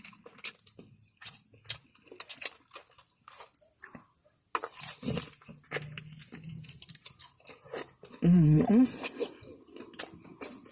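Close-up chewing and biting of fried chicken: irregular crunching and smacking mouth sounds, with a short hummed vocal sound from the eater about eight and a half seconds in, the loudest moment.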